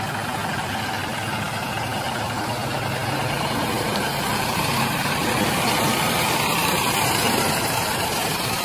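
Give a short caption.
Diesel tractor engines running hard under load while one tractor tugs another, stuck in mud, out on a rope, the stuck tractor's rear wheels churning.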